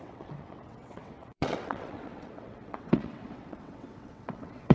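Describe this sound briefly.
Fireworks exploding: separate sharp bangs at irregular intervals.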